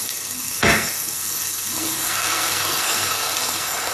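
Mushrooms and onion sizzling in hot olive oil in a frying pan, the sizzle growing fuller as beaten eggs are poured in and stirred with a fork. A single sharp knock about a second in; the sizzle cuts off suddenly after about four seconds.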